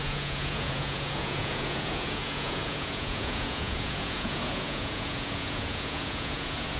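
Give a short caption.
Kärcher K4 pressure washer running, its pump humming steadily while a snow foam lance sprays foam with a continuous hiss.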